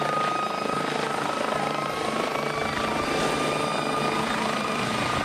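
Medical helicopter running close by: a loud, steady noise of engine and rotor with a high turbine whine.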